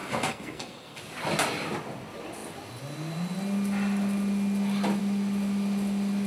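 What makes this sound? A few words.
CNC mill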